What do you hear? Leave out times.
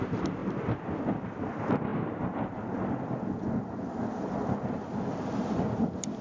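Steady hiss of heavy rain.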